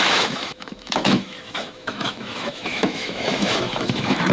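Gift-wrapping paper tearing and rustling, then a cardboard toy box being opened and handled, with a sharp knock about a second in and lighter taps and rustles after.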